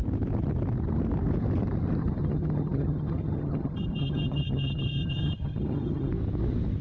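Wind rushing over a helmet-mounted action camera, with a KTM Duke 390's single-cylinder engine running underneath while riding in traffic. About four seconds in, a vehicle horn beeps six times in quick succession, over about a second and a half.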